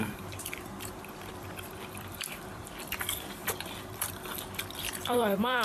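Close-up chewing of fried mozzarella cheese sticks: quiet mouth sounds with a few faint clicks over a low steady hum. A voice says "very delicious" near the end.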